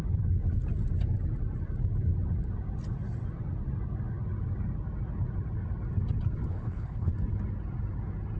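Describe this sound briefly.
Car driving on a paved road: steady low rumble of tyre and engine noise, heard from inside the car.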